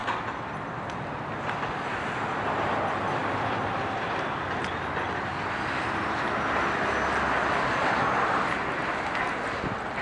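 Steady outdoor rumble and hiss, swelling a little in the middle, with a few faint clicks.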